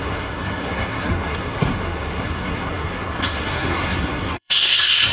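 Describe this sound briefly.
Steady rumble of road traffic.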